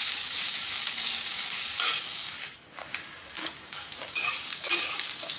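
Sliced onions and whole spices sizzling in hot oil in an aluminium kadhai while a steel spatula stirs them, scraping and knocking against the pan. The onions are being fried on a low-to-medium flame until brown.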